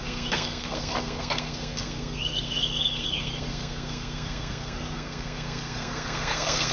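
Radio-controlled stadium trucks running on a dirt track, heard faintly over a steady low hum, with a few light clicks early on and a brief warbling whine about two seconds in.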